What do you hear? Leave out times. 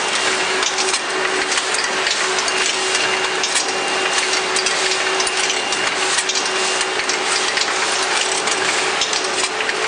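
Spaghetti-folding machine running on a packaging line: dense, irregular clicking and clattering of its grippers and conveyors over a steady hum.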